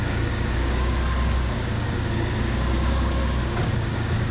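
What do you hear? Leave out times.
Forklift engine running under load as it pushes a cart of stacked lumber slabs into the kiln chamber, its low rumble rising and falling in pitch.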